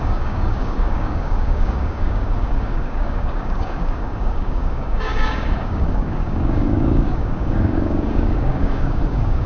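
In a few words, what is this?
wind noise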